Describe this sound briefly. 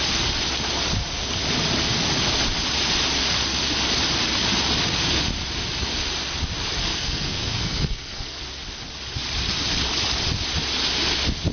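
Water rushing and churning down into a whirlpool over a navigation lock's underwater filling intake, surging and easing unevenly as the lock chamber nears the river's level. Wind buffets the microphone.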